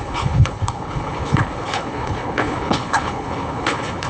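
Table tennis ball clicking in a rally: sharp clicks as the ball bounces on the table and is struck by the paddles, about one every half second to a second.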